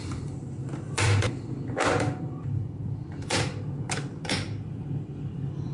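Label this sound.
cassette player buttons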